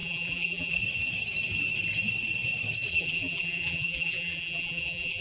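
Steady, high-pitched drone of a forest insect chorus, with a few short chirps over it.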